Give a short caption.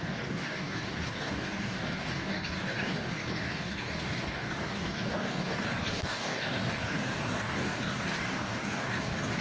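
Hailstones falling in a heavy hailstorm: a dense, steady hiss of stones striking the ground and cars.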